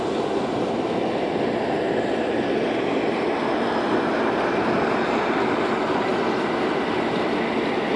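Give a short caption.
Heavy asphalt paving machinery running: a loud, steady engine and machine noise that holds without a break.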